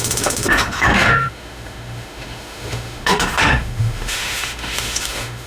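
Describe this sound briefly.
Beaten eggs stirred fast in a stainless-steel bowl.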